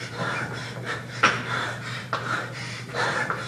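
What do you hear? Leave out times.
A man panting hard and fast, out of breath mid-workout during a set of burpees.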